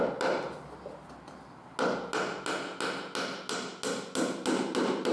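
Hammer tapping a small metal pin into the edge of a dovetailed wooden box. A few quick taps are followed by a pause of about a second and a half, then a steady run of about a dozen light strikes, roughly three a second.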